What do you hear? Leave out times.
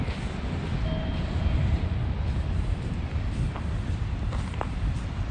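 Crab legs sizzling on a gas-fired grill.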